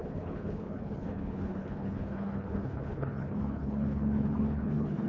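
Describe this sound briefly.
Saab B17A dive bomber's Pratt & Whitney Twin Wasp radial engine and propeller droning overhead in a display pass.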